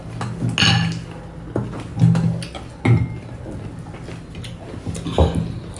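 Cutlery clinking and scraping against a dinner plate during a meal: a few sharp clinks, the loudest about half a second in, one with a brief ring, over a low steady hum.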